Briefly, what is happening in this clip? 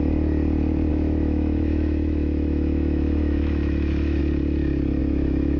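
Motorcycle engine running steadily while riding, heard from on the bike. The engine note shifts to a new pitch a few times as the throttle or gear changes.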